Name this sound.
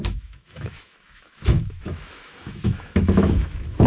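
vacuum cleaner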